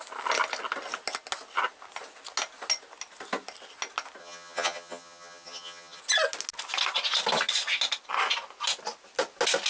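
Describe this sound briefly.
Spoon scraping and clicking against a glass bowl and jar as thick cream cheese frosting is scooped into a plastic bag, in short irregular strokes.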